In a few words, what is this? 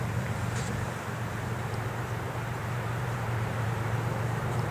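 diesel locomotive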